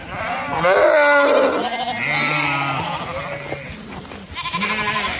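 Zwartbles sheep bleating, several calls: a loud one about half a second in, followed by lower, deeper bleats and another call near the end.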